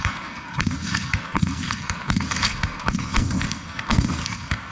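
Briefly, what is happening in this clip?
Over-and-under shotgun shooting clays.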